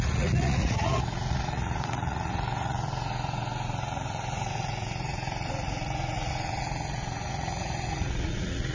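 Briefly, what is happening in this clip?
An engine running steadily in the background, a low even hum.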